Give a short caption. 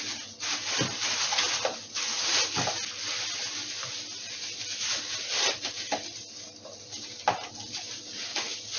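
Thin plastic carrier bag rustling and crinkling as it is wrapped around a food container and its handles are tied, with a few light knocks.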